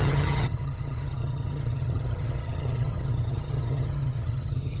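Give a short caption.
Motorcycle engines idling in a steady low rumble.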